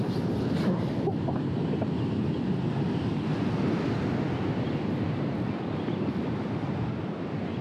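Surf washing onto the shore, with wind buffeting the microphone; a steady noise with no clear rhythm.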